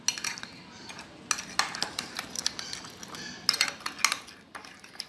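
Metal spoon stirring a thick mayonnaise-and-yogurt sauce in a glass bowl, clinking and scraping against the glass at irregular moments.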